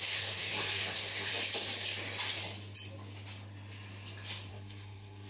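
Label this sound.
kitchenware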